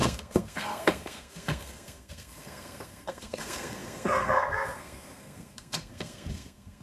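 A cut-out piece of drywall being pulled free of the wall and handled, with scattered light knocks and scrapes. A brief pitched call, like a dog's, comes about three and a half seconds in.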